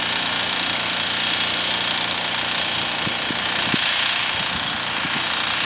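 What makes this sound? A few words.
vehicle engine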